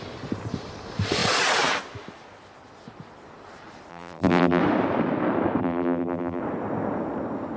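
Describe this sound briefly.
A Zink 901 firework rocket from Poland.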